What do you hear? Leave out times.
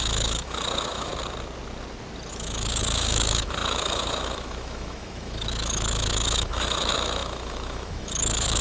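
A tabby-and-white domestic cat purring steadily while dozing.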